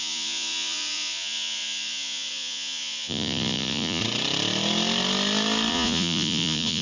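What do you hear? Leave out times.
Kawasaki Z650 parallel-twin engine revved through its stock exhaust in repeated climbs that rise and fall back.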